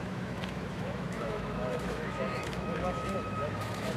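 Bridge worksite sounds: faint, indistinct voices over a steady low hum, with scattered light knocks. A thin steady whine runs for a couple of seconds in the middle.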